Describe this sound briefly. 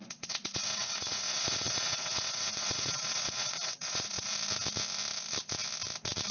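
Wire-feed welding gun running a bead on thin sheet-metal floor pan.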